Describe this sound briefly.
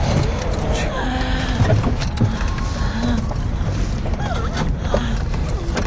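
A vehicle's engine and cabin give a steady low rumble, heard from inside the cab.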